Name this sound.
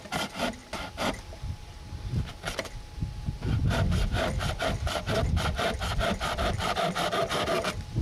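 hand saw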